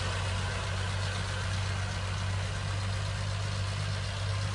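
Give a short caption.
Tractor engine running steadily with a Panter Leo 1000-litre tractor sprayer, a steady hiss over the engine drone. It slowly grows fainter, as if moving away.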